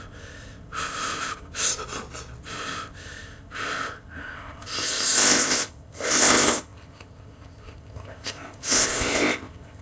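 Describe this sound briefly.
A person slurping and eating spicy stir-fried instant noodles close to the microphone.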